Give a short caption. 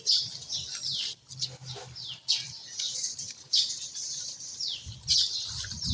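Several dogs eating from one plate.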